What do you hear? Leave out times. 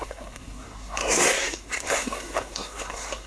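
Close-miked eating: soft chewing and mouth clicks.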